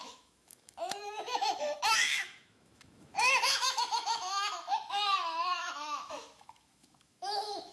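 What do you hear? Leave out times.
A baby laughing hard in about five fits of high-pitched laughter, separated by short breaks.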